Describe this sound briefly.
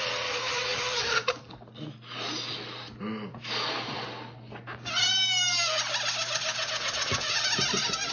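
Air escaping from a rubber balloon through its stretched neck: shrill squealing that slides up and down in pitch, alternating with a raspy, fluttering buzz.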